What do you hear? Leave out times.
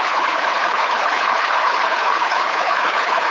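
Shallow, rocky stream running over stones: a steady, unbroken rush of water.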